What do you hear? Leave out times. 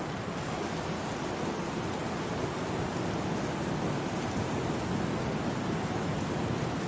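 Steady rain falling without letup, an even hiss.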